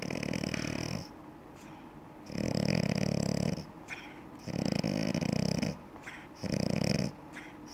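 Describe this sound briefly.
Sleeping Boston terrier snoring loudly.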